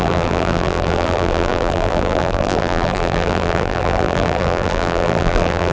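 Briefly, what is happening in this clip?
Steady background hubbub of a busy exhibition hall: indistinct crowd noise and a low rumble, with no distinct events.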